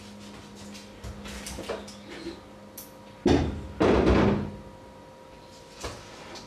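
Kitchenware clattering at the sink: a stainless steel bowl and a plastic jug handled and set down, with a sharp clunk about three and a half seconds in and a second, longer clatter just after.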